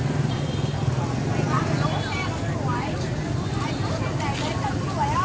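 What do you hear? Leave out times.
Street-market ambience.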